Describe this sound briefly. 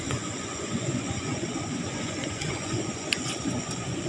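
Steady chorus of night insects, a continuous high-pitched hiss with several held tones.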